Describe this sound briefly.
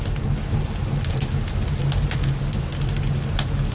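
Wood fire crackling, with frequent sharp pops and snaps over a low steady rumble of the flames.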